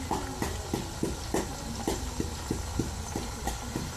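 Steady rhythmic knocking, about three knocks a second, a few of them louder than the rest.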